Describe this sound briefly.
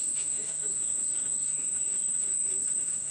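Bittern chicks in the nest giving scattered faint, short chirps, over a steady high-pitched whine.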